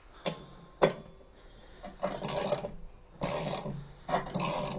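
Socket ratchet clicking as it turns the bolt of a makeshift pulley puller, working a pulley off a lawn-mower deck spindle: a single sharp click about a second in, then several ratcheting strokes in the second half.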